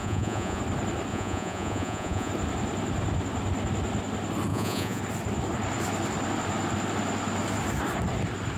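Steady background hum and hiss with a faint high-pitched whine, broken by a short rustle about four and a half seconds in.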